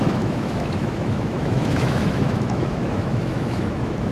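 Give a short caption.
Wind and sea waves, with wind buffeting the microphone; the rushing noise swells and eases a couple of times over a low rumble.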